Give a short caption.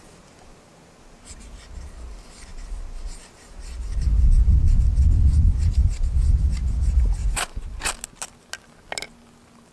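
A knife scraping and shaving dry birch wood into tinder.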